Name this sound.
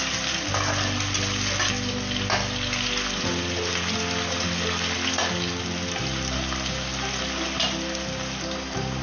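frying onions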